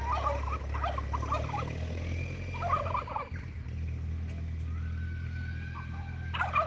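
Domestic tom turkeys gobbling in short rattling bursts, about four times, the last one near the end, over the steady low running of a small farm tractor's engine.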